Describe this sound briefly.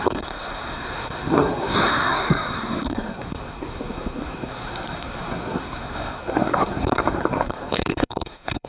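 Wind buffeting the microphone of a motorboat under way, over the running outboard motor and water rushing past the hull.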